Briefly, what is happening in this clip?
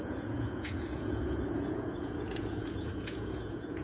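Steady high-pitched chorus of night insects, with a low hum beneath it and a few sharp clicks.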